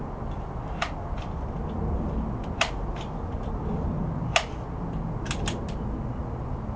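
Crosman M417 multi-stroke air rifle being pumped up between shots: a sharp mechanical click about every two seconds as each pump stroke is worked, then a quick run of lighter clicks, over a steady background rumble.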